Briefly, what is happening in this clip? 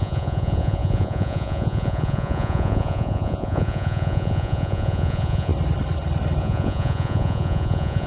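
A classic motorcycle's engine running steadily while the bike rides along at road speed.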